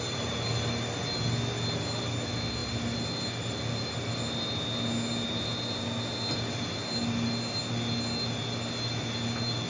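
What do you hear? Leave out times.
Rubber two-roll mixing mill running: a steady machinery drone with a low hum and a high whine, from the mill's motor and drive turning the rollers as they work a sheet of rubber compound.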